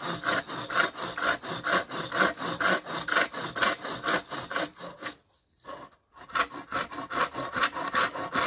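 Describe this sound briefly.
Hand sawing through a wooden board with a rope-tensioned wooden frame saw: quick, even back-and-forth strokes of the blade in the wood.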